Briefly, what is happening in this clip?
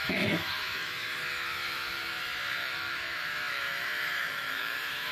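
Corded electric hair clippers with a guard comb attached, running steadily as they cut through hair on top of the head, their pitch wavering slightly now and then.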